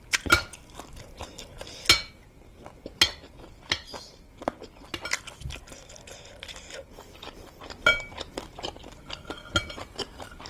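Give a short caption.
Close-up chewing of wontons, with a metal spoon clinking and scraping against the soup bowl; a few of the spoon strikes stand out as sharp clinks.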